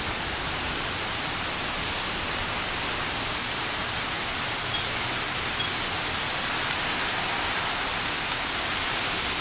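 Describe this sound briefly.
Heavy rain falling in a steady hiss during a severe thunderstorm.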